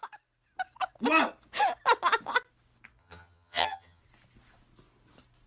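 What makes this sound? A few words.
voice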